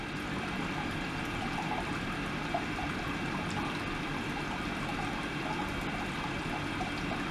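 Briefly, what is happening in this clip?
Flow-through ultrasonic tank running: a steady churning hiss of circulating, agitated water, with the pump and the ultrasonic cavitation adding a few steady high-pitched tones.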